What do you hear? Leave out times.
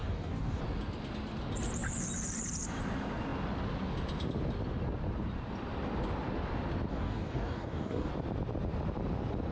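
Electric go-kart running at speed.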